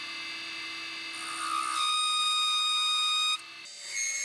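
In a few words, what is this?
wood lathe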